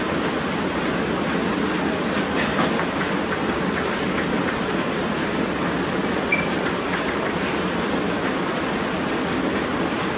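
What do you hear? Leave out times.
Chalk tapping and scratching on a blackboard as equations are written, a few faint taps over a steady room noise that is the loudest sound throughout.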